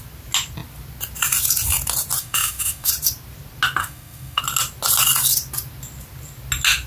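Pressed eyeshadow being scraped and crumbled out of a clear plastic compact with a small tool, in short irregular scratchy, crunchy strokes. Two sharp clicks near the end are the loudest sounds.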